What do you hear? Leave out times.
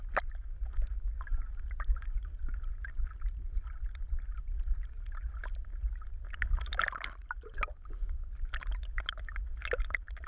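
Lake water splashing and sloshing around a dog swimming, heard from a camera strapped to its back.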